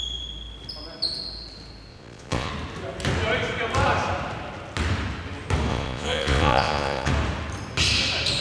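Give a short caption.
A basketball bouncing on a hardwood court, with sneakers squeaking and players calling out, all echoing in a large, mostly empty arena.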